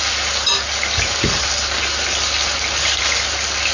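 Marinated pork loin medallions sizzling steadily in hot oil in a frying pan, with one sharp click a little over half a second in.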